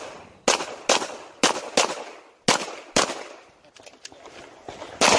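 Glock 34 Gen 5 9mm pistol firing about nine shots, mostly in quick pairs about half a second apart, each with a short echo, with a pause of about two seconds before the last pair.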